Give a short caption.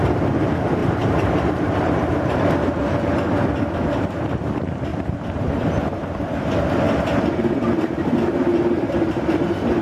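Ruston diesel shunting locomotive hauling a train, its engine droning steadily over the rattle and clack of wheels on the rails, heard close from the carriage behind it.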